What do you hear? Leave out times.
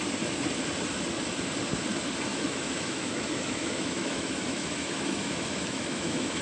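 Water gushing from an irrigation pipe outlet into a canal, a steady loud rushing.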